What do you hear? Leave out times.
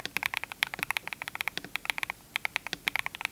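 Fast typing on an Akko 5075B mechanical keyboard with factory-lubed Lumia Duhuk Bitter Tea switches, a polycarbonate plate and PBT cherry-profile keycaps: a rapid stream of key clacks. Two single clicks come first.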